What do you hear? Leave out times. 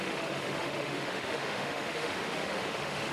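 Several AH-64 Apache attack helicopters running on the ground with rotors turning: a loud, steady mix of turboshaft engine noise and rotor noise, with a low steady hum underneath.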